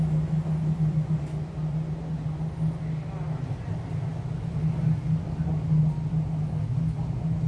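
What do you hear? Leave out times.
Interior of a Hong Kong MTR East Rail Line R-Train electric multiple unit in motion.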